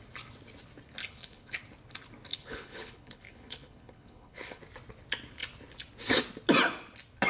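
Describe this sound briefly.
Close-up eating of Cajun snow crab: scattered wet clicks of chewing and of meat being pulled from the shell.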